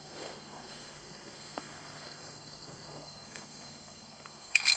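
Low background noise, then near the end a quick clatter of sharp clicks, like small metal carburetor parts being knocked together or set down on a hard bench.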